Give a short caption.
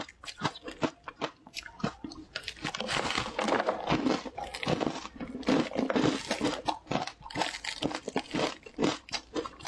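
Biting into and chewing a frozen block of matcha shaved ice close to a clip-on microphone: a dense, irregular run of crisp crunches throughout.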